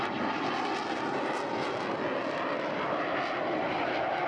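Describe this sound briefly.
Blue Angels F/A-18 Hornet's twin turbofan jet engines as the jet flies past and climbs away: loud, steady jet noise.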